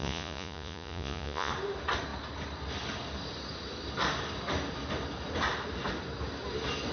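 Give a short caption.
E2-class Bombardier tram rolling in over the junction trackwork.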